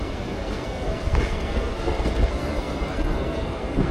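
Train running: a steady low rumble and rushing noise with a few faint clicks.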